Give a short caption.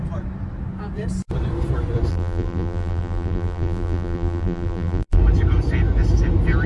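Steady road and engine rumble inside a car's cabin at highway speed, with faint, indistinct voices talking.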